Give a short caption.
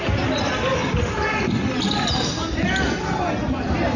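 Basketball game on a gym's hardwood floor: balls bouncing, sneakers squeaking, and players calling out, all echoing in the large hall.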